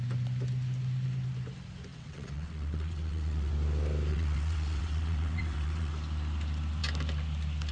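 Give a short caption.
A low droning hum that shifts in pitch and sometimes glides, with a light patter of rain and scattered small clicks and knocks.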